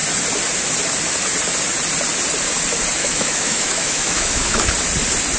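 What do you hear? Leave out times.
Babbling stream running over rocks: a steady rush of water.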